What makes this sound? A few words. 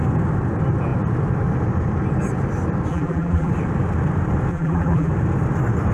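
car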